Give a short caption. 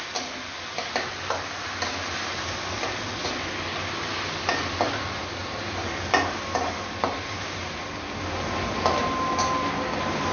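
Chicken pieces with garlic, ginger and cumin paste sizzling in hot oil in a metal karahi, stirred with a spatula that scrapes and clicks against the pan at irregular intervals.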